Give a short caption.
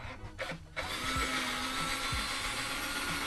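Handheld power drill boring up into an RV ceiling.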